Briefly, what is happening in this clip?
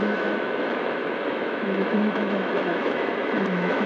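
Shortwave AM reception with heavy static hiss and a weak station barely audible underneath, as the receiver is tuned onto 4955 kHz in the 60 m band, the frequency listed for Radio Cultural Amauta. A few faint steady whistles sit in the noise.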